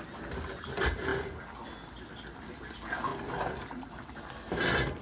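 A metal ladle stirring in an aluminium pot of simmering potato greens, knocking against the pot a few times, the loudest knock about five seconds in, over a steady bubbling.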